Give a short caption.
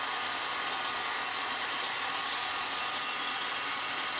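Wood lathe driven by an electric motor, running steadily while a hand-held chisel cuts a spinning wooden spindle: an even, unbroken cutting hiss over the motor's hum.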